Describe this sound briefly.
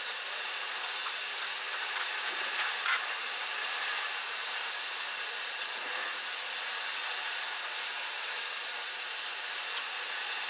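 Steady background hum.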